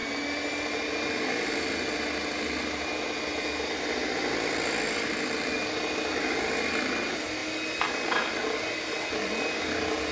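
Electric hand mixer running steadily, its beaters whirring through cake batter in a glass bowl. It spins up at the start and winds down near the end, with a couple of short knocks about seven and a half seconds in.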